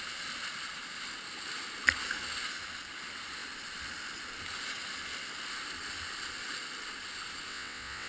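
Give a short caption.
Whitewater rapids rushing steadily and close as a kayak is paddled through them. A few sudden sharp hits cut through.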